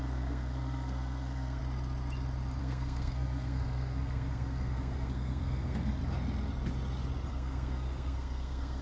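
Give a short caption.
Diesel tractor engines running steadily in three edited stretches. First the HMT 4522 tractor's diesel engine runs with the loaded mud trolley hitched.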